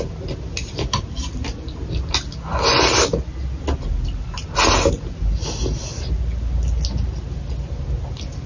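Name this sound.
eating noodles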